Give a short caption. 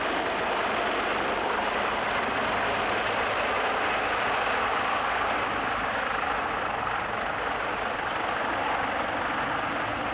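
CH-53E Super Stallion heavy helicopter's three turboshaft engines and rotors running loud and steady.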